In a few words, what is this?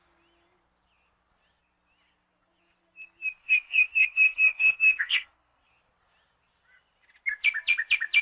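bird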